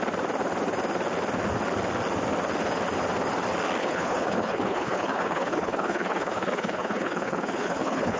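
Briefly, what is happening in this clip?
Small helicopter running on a ship's helideck: a steady, dense drone of engine and rotor noise.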